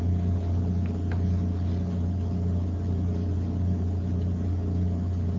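Steady low electrical hum of the recording setup with a few faint steady tones above it, and two faint clicks about a second in.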